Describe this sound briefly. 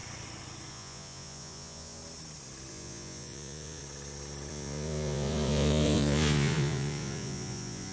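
Bajaj Pulsar RS 200's single-cylinder engine running with its stock silencer removed. It starts loud as the bike pulls away, revving up and shifting through the gears, and fades into the distance.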